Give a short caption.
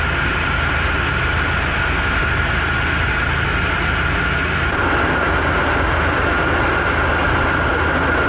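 Steady in-cabin noise of a Tu-22M3 bomber in flight: a continuous roar of its two NK-25 turbofan engines and the airflow, with a constant high whine.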